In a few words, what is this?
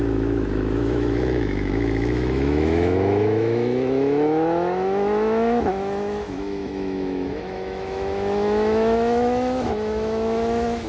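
truck engine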